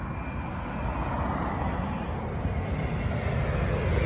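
A jet airliner's engines on final approach, passing low overhead to land, with a rumbling roar that grows louder as it approaches.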